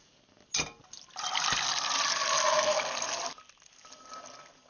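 Boiled navy beans and their starchy cooking water poured from a metal pot into a cast iron pot, splashing heavily for about two seconds and then thinning to a trickle. A single sharp knock comes about half a second in, just before the pour.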